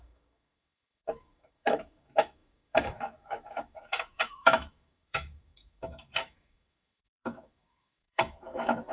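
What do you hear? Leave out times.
Phillips screwdriver turning screws out of a washing machine's plastic control panel: irregular small clicks, ticks and scrapes of metal on plastic.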